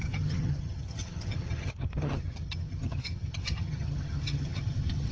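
Irregular metallic clicks and clinks of hand tools, a wrench and socket working the flywheel bolts on an engine being rebuilt, over a low rumble.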